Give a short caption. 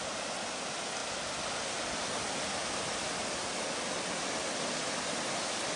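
Small surf breaking and washing up a sandy beach.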